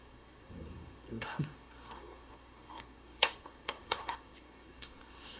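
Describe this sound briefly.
Chopsticks clicking against a pot as ramen noodles are picked up.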